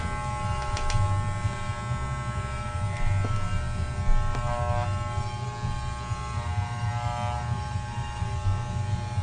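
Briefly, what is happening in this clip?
Corded electric dog clippers running steadily with a buzzing hum while trimming a miniature schnauzer's head around the ears.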